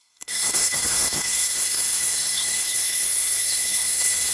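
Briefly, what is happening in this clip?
A hand file shaping a small metal part spinning in a drill press chuck, making high, hissing scraping with a steady squealing tone. It comes in four long stretches with near-quiet gaps between.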